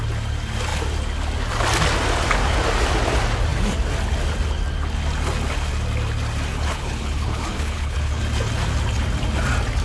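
Stream water splashing and sloshing as a hand is plunged in and rummages under the surface, swelling about one and a half seconds in, over a low steady hum.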